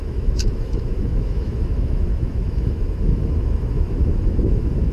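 Wind buffeting the camera microphone as a steady low rumble, with one sharp click about half a second in.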